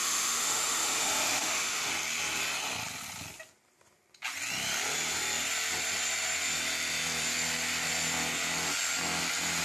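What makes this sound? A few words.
power tool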